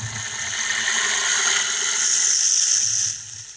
Sound effects > Natural elements and explosions
Enhanced: 467285 xfixy8 water-freezing
Enhancement and/or distortion of 467285. Used for a story to indicate freezing air.